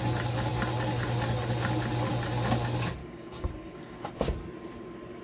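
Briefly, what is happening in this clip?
White 764 sewing machine sewing a medium zigzag stitch.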